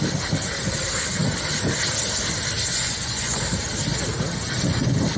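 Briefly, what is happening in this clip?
A large tractor fire burning.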